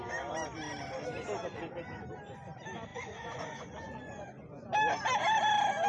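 Several roosters crowing and clucking, overlapping. About four and a half seconds in, one loud, long crow begins and is still going at the end.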